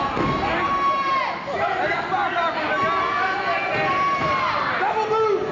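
Spectators at a wrestling match shouting and yelling, with a couple of long drawn-out calls rising above the other voices.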